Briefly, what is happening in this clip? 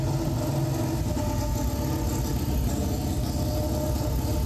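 Royal Enfield Bullet 350's single-cylinder four-stroke engine running at a steady, even speed, with no revving.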